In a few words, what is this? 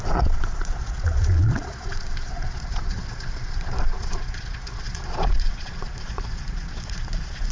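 underwater ambience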